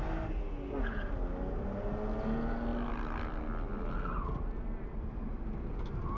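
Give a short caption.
BMW 135i's turbocharged straight-six revving up and down as the car drifts, with its worn Hankook RS3 tyres squealing continuously.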